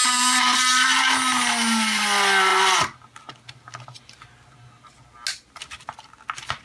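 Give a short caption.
Small electric hand drill running and boring a row of holes in a hard plastic model car body shell; its whine sags in pitch again and again as the bit bites into the plastic.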